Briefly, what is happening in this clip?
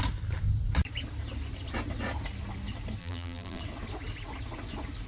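Hand hoe chopping into dry, loose soil: a few scattered knocks early.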